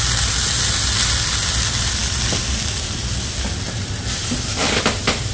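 Sliced karela (bitter melon) sizzling steadily in a frying pan as it is stirred with a wooden spoon, with a few short knocks of the spoon against the pan near the end.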